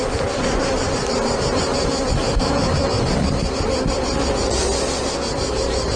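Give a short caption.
Honeybees buzzing in a steady hum over an opened hive as its frames are lifted out and handled, with scattered low thumps.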